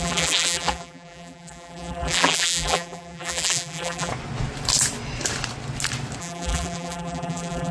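Slime squished, folded and stretched by hand, crackling and popping, with three louder pops about a half, two and a half and four and a half seconds in.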